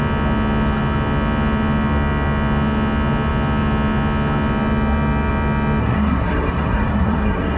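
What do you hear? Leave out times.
Jet airliner cabin noise in flight: the engines and airflow make a steady rush, with a strong low hum and several steady tones above it.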